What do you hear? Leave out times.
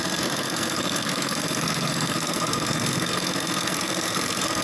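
Sewing machine running steadily in free-motion embroidery, its needle stitching a satin-stitch outline in glittery thread on hooped cotton fabric.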